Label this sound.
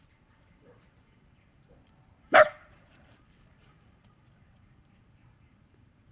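dog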